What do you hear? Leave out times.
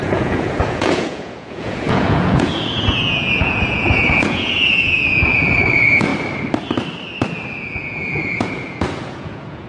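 Aerial fireworks display.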